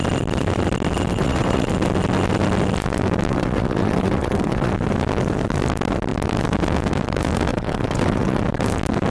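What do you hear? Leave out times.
Wind rushing and buffeting over the microphone of a Yamaha R15 motorcycle cruising at highway speed, with the engine's steady low hum underneath.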